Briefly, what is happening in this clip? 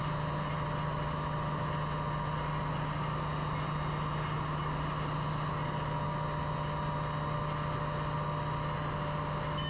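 Steady machinery drone of a ship's engine room.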